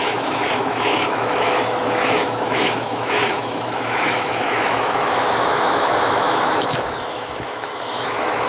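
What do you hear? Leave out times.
Vacuum cleaner running steadily with a steady motor whine, its brush attachment being scrubbed back and forth over shag carpet, with scattered short clicks as it passes over loose coins.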